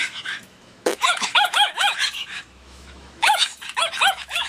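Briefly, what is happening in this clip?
White puppy yipping in three quick bursts of short, high-pitched barks.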